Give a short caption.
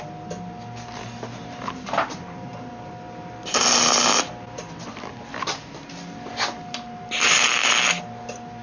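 Tack welding with a Miller-Matic wire-feed welder running dual-shield flux-cored wire.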